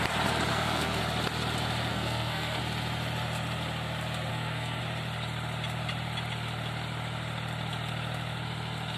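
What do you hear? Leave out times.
Tractor engine running steadily while pulling a seed drill through tilled soil.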